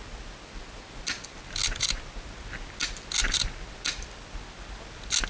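Tokyo Marui M870 gas airsoft shotgun fired three times, each sharp crack followed by a quick double click as the pump is racked back and forward.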